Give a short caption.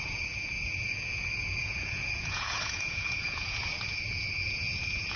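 Insect chorus outdoors: a steady, shrill, high-pitched drone that holds without a break, with a few faint clicks.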